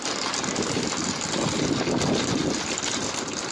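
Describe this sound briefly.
Wire shopping cart rolling over rough asphalt, its wheels and metal basket rattling continuously.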